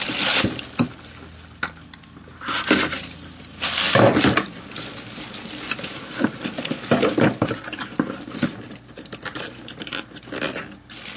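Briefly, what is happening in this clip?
Hands handling a boxed toy and sliding its cardboard outer sleeve off: irregular scrapes, rustles and taps of cardboard, with a few sharper knocks.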